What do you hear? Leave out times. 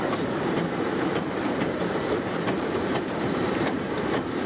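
Hythe Pier Railway's narrow-gauge third-rail electric train running along the pier track toward the listener, its wheels clicking over the rail joints over a steady running rumble.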